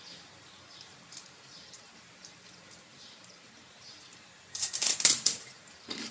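Crisp fried fuchka (pani puri) shell crunching: a loud cluster of sharp crackly snaps about four and a half seconds in, then a second, shorter crunch a moment later. Before that only a faint low background with small high chirps.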